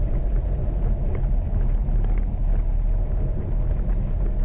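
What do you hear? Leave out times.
Jeep Renegade driving along at a steady pace. It makes a loud, continuous low rumble of engine and tyres under a steady hum, with occasional small ticks and rattles.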